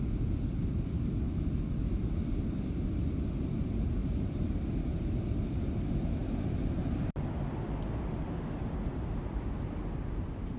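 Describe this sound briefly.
Steady low rush of heavy ocean surf mixed with wind noise.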